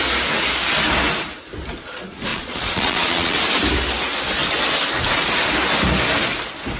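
Plastic packaging and bubble wrap rustling and crinkling as it is gathered up and carried away. The rustling lulls briefly about one and a half seconds in and again near the end.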